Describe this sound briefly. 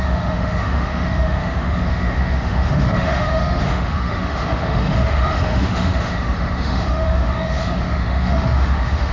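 Interior ride noise of an NJ Transit Multilevel passenger coach running at speed: a steady low rumble with a faint steady hum, broken several times by brief sharp knocks.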